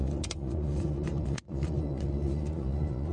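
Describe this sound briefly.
Steady low rumble of road and engine noise heard inside a moving car's cabin, with a few light clicks from the phone being handled.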